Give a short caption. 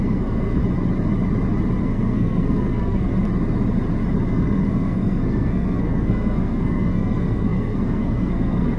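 Steady low rumble of a car engine idling, heard from inside the car, with a faint steady high tone over it.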